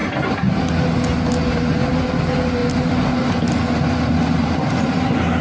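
A truck engine sound running steadily at an even pitch, with a few faint clicks.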